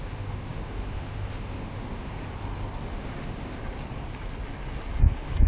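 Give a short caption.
Steady low rumbling noise from a camera carried on a moving bicycle.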